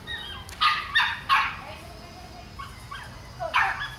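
Dog barking: three quick barks about a second in, then one more near the end.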